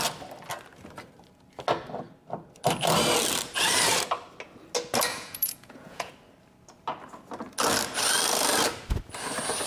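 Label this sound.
power tool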